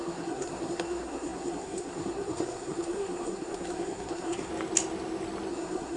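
Two sphynx kittens eating wet cat food from a stainless steel dish: moist smacking and lapping chewing noises made of many small irregular clicks, with one sharper click about four and a half seconds in. A steady low hum runs underneath.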